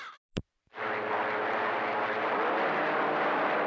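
CB radio: a last word of speech cuts off, a sharp click follows about half a second in, and from about a second in the receiver gives a steady hiss of static with a faint hum under it as an incoming station's carrier comes up.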